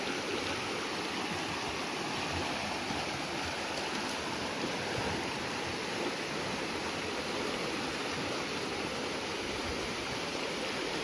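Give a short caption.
Flash-flood water rushing fast down a swollen, muddy creek after heavy rain: a steady, loud rush of water.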